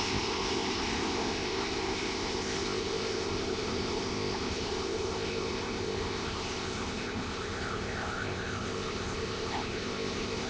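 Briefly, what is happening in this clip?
Engine of a rail-mounted tie-replacement machine running steadily and loudly up close: a constant hum with a hiss over it, unchanging in pitch.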